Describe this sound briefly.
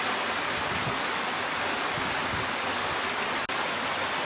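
Mountain valley stream rushing over rocks: a steady, loud, unbroken rush of water.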